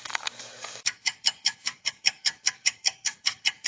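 Fast, evenly spaced ticking like a clock, about six sharp ticks a second, starting about a second in, with a few faint clicks before it.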